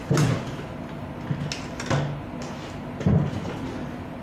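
An analog multimeter and its test leads being handled and set down on the table: a few separate knocks, the loudest about a third of a second in and others about two and three seconds in.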